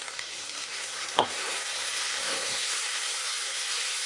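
Onions and ground spices sizzling in hot oil in a non-stick pan as a little water hits the oil, the sizzle growing a little louder about a second in, while a spatula stirs the masala. A single knock about one and a half seconds in.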